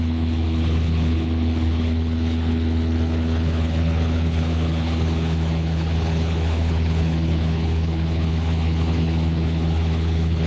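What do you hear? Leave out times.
Cessna 172's piston engine and propeller droning steadily at climb power just after takeoff, heard from inside the cabin.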